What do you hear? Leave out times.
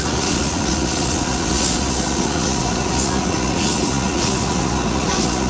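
Steady roar of a gas wok burner under a wok of noodles sizzling in oil and sauce. Sharp clinks of a metal ladle against the wok come now and then.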